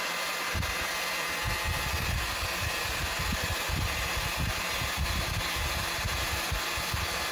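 Handheld heat gun blowing hot air steadily onto a foamiran petal to soften it for shaping, with uneven low thumps beneath the hiss. It cuts off just before the end.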